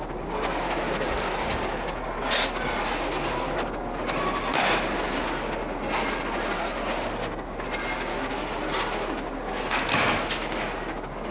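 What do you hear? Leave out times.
Steady background noise broken by four sharp knocks.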